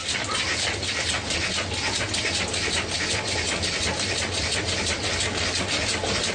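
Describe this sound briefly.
Homemade two-cylinder steam engine, with cylinders built from bike shock absorbers, running steadily with a rapid, even ticking beat over a low hum.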